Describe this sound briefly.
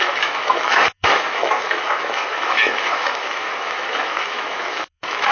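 Hail and rain pattering steadily.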